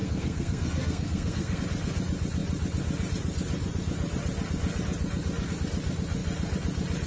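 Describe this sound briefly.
A small engine running steadily at idle with an even low pulsing hum.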